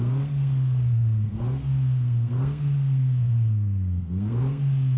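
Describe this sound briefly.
Nissan NV350 Caravan's 2.0-litre QR20DE four-cylinder petrol engine, breathing through a GruppeM power cleaner intake and a Fujitsubo Authorize R aftermarket muffler, revved with the van standing still. A rev dies down to idle.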